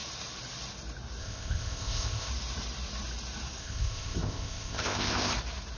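Steady hiss and sizzle of food frying in a pan, with a louder rush of noise for about a second and a half near the end.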